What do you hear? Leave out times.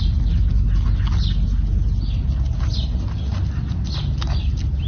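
Young goat cropping and chewing fresh grass close to the microphone, with short tearing and clicking sounds over a steady low rumble. Small birds chirp now and then in the background.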